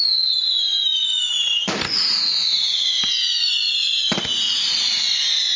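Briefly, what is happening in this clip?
Aerial firework shells bursting.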